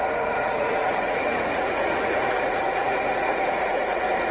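Fuho F-350 vertical bandsaw running free with no cut, at its fast speed setting: a steady hum and whine of several even tones from the three-phase motor, belts and blade.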